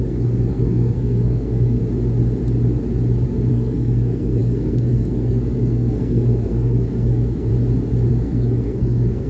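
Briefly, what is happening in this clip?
Miller package air conditioner running, heard at an air register: a steady rush of air with a strong, even low hum under it.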